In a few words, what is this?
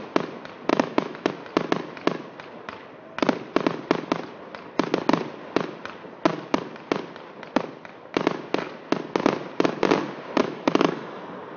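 fireworks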